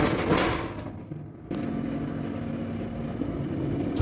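A large gas stove burner lit about two seconds in, then running steadily with a low hum, under a big aluminium cooking pot. Clattering handling noise at the start and a metal knock near the end.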